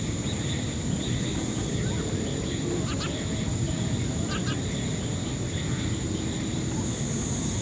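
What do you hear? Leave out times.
Steady high-pitched insect chorus.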